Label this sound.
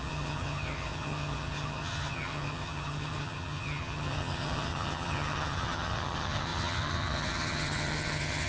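bus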